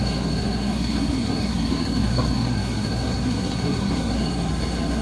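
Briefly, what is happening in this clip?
Sharp ES-FB7145W front-loading washing machine in its spin cycle: a steady drum-and-motor hum with a thin high whine above it, even throughout.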